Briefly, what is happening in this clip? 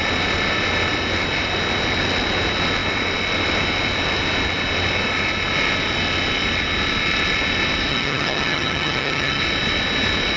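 Electric motor and propeller of a GWS Slow Stick model plane running steadily at full throttle in a climb, heard from the onboard camera: a steady high whine at several pitches over a constant rush of noise.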